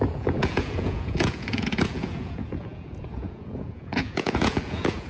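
Aerial fireworks bursting: a rapid series of sharp bangs and crackles over a low rumble, with a dense cluster of bursts about three and a half to four and a half seconds in.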